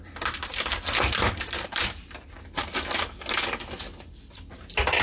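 Parts packaging being opened and handled: crinkling and tearing with bursts of sharp clicks from small parts, in irregular spurts with short pauses.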